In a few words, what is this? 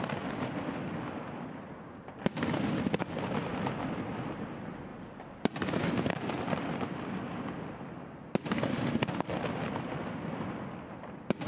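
firework cake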